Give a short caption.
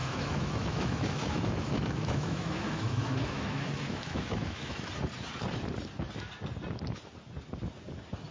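Violent storm wind and heavy rain blowing without a break, with wind buffeting the microphone.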